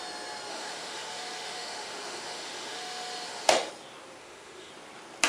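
Homemade lathe's motor whining steadily. A sharp clack about three seconds in, and the whine stops; two more clacks near the end, and it starts again at a different pitch.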